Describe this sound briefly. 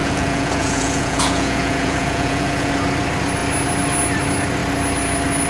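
Telehandler's diesel engine running steadily, a constant humming tone over a low rumble.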